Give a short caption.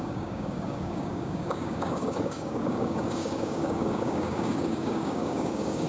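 A 44-year-old diesel locomotive hauling passenger coaches passes close by: a steady engine rumble with wheels clattering over rail joints and points, and brief wheel squeal.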